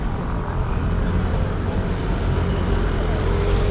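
Traffic on a rain-wet city street: a steady low engine rumble over the hiss of tyres on the wet road, with passers-by talking.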